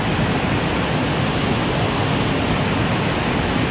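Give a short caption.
Fast creek whitewater below a concrete dam spillway, rushing steadily with an even, unbroken noise.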